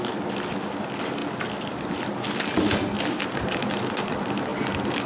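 Plastic courier mailer bag crinkling and crackling as its sealed flap is pulled and picked open by hand, with a couple of sharper crackles about three seconds in, over a steady hiss.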